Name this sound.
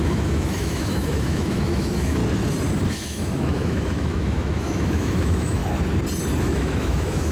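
freight train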